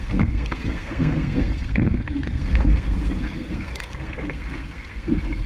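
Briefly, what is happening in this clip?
Wind buffeting the microphone in irregular gusts over steady water rushing and splashing along a sailing dinghy's hull as it moves fast through chop.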